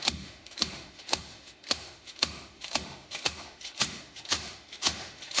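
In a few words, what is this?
ratchet wrench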